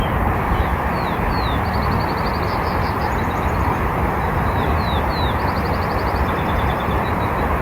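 A small songbird singing faintly over a steady hiss: a phrase of two quick down-slurred notes followed by a fast trill, given twice.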